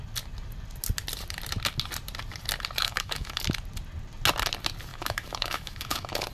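Thick plastic wrapper of a trading-card booster pack being torn open and crinkled in the hands: a run of irregular sharp crackles and tears.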